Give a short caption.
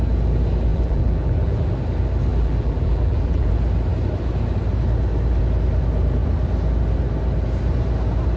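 Steady low rumble of a ferry's engine running under way, heard from the open deck.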